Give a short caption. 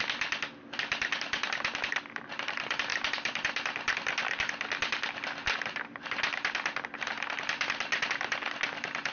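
Cyma CM.022 AK-47 electric airsoft gun firing on full auto: about five long bursts of rapid clacking.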